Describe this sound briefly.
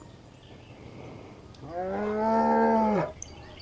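A cow mooing.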